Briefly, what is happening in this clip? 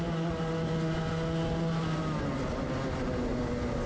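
Onboard sound of a Club100 kart's Rotax Max 125cc two-stroke engine at racing speed.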